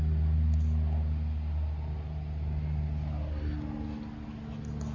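A vehicle engine running with a steady low hum, shifting slightly in pitch about three and a half seconds in.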